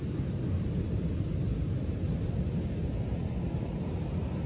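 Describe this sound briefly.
Rough Atlantic surf after a storm.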